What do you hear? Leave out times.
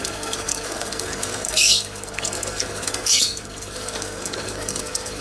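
Water running and splashing steadily into a small tarpaulin fish pond, with a steady low hum underneath. Five short, sharp high-pitched sounds stand out.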